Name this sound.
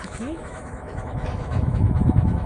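dog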